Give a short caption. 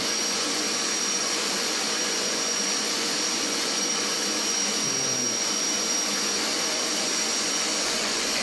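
Vacuum cleaner running steadily with a high whine, its nozzle being brushed over a cat's fur.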